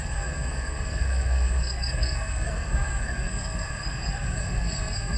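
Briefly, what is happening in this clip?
Insects chirping in short groups of three or four quick, high pulses a few times, over a steady high-pitched hum and a continuous low rumble.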